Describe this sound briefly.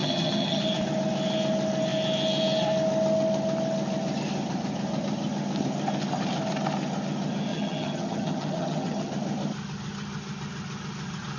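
Old pickup truck's engine idling steadily as it slowly reverses a sailboat trailer down a boat ramp.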